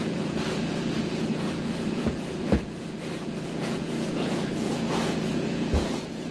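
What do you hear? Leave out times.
A stiff-bristled scrub brush on a pole rubbing back and forth over carpet in repeated strokes, agitating pre-spray into the pile, with a few sharp knocks. Under it, a carpet-cleaning machine hums steadily.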